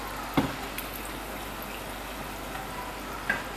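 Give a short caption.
Doughnuts deep-frying in hot oil with a steady sizzle, while a wire mesh skimmer lifts them out of the pan. A few short sharp taps of the skimmer against the pan break the sizzle.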